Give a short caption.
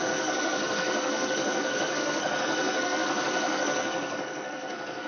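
Juki electric sewing machine stitching fabric in three runs.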